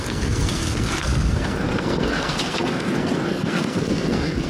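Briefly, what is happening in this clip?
Dirt bike engine running at low revs under wind buffeting on the microphone, with scattered knocks and brush scraping as the bike picks its way down a steep, rough trail.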